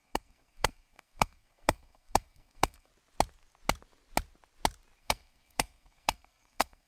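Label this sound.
batoning wood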